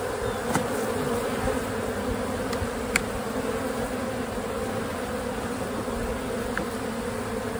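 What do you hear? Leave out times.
A colony of honey bees buzzing around an open hive and its pulled frames, a steady droning hum.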